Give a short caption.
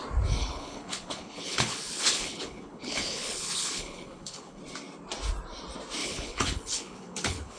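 A stiff broom sweeping a kitchen floor: irregular scratchy bristle strokes with a few light knocks.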